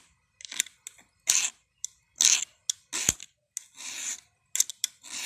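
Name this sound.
file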